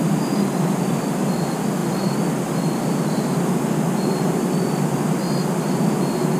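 Crickets chirping in short high pulses at irregular intervals, over a steady low outdoor rumble.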